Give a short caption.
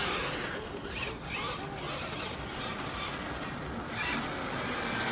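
Traxxas E-Revo 2.0 RC truck's electric motor and drivetrain whining as it drives past at speed.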